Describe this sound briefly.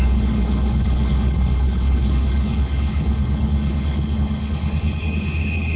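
Freight train with diesel locomotives passing, with a heavy, steady low rumble of engines and rolling cars.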